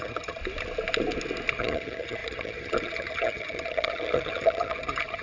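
Underwater ambience recorded from inside a camera's waterproof housing: a steady muffled wash of water with frequent small clicks and crackles.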